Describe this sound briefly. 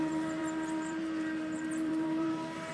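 A steady mechanical hum holding several even pitches, with faint short high chirps over it.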